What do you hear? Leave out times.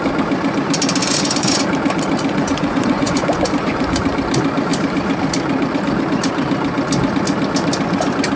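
Outboard motors running steadily at low speed, a continuous low hum. A high hiss comes and goes several times over it.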